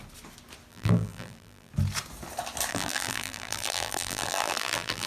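A Topps Heritage baseball card pack wrapper being torn open and crinkled. The crinkling starts about one and a half seconds in and is loudest near the end. A few soft knocks of cards being handled on the table come before it.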